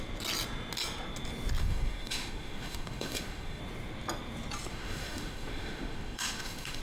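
Table knife scraping and tapping as blue cheese is spread on a toasted ciabatta bun, with scattered light utensil clicks and a dull bump about one and a half seconds in. Near the end come a couple of sharp metallic clacks as kitchen tongs are picked up.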